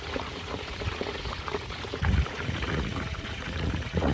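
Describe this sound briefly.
Pork chunks on bamboo skewers deep-frying in a wok of hot oil: dense sizzling and bubbling.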